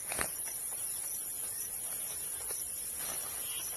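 Steady high-pitched chirring of field insects, with a couple of sharp clicks about half a second in.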